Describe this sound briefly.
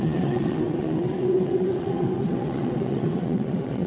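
JR E231-series electric commuter train running past on the rails.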